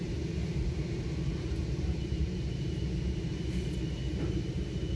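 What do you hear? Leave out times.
Steady low rumble inside a Metra commuter train coach as it slows to a stop at a station.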